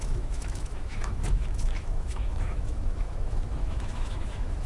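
Light clicks and taps of a toy poodle puppy's claws scampering on a wooden deck, mixed with a person's slipper footsteps on the boards, with one sharper knock near the end.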